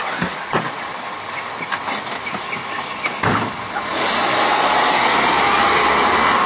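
Car doors knocking shut, three sharp knocks in the first half. From about four seconds in, the sedan drives off with a louder steady rush of engine and tyre noise.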